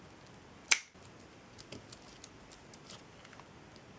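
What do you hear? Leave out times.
Handling noises of craft work with jute twine and glue at a table.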